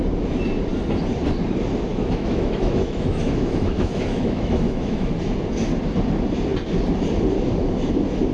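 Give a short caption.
Moscow metro 81-760A/761A "Oka" train heard from inside the car while running: a steady, loud rumble of wheels on rails and running gear.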